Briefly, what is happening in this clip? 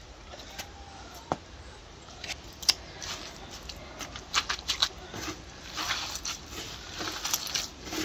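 A hand squeezing and kneading a moist filling of ground walnuts and chopped greens in a wooden bowl.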